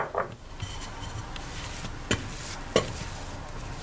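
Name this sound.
bowl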